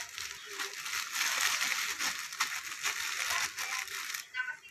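Clear plastic bag crinkling and rustling as dried noodles are shaken out of it into a pot of broth, a dense crackle that stops about four and a half seconds in.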